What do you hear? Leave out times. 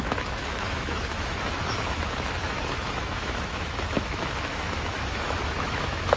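Steady rain falling, a continuous hiss with the odd sharper drop hitting.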